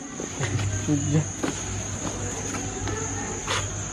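A steady high-pitched insect buzz, likely cicadas or crickets, with a faint low hum through the middle and a brief murmur of voices about a second in.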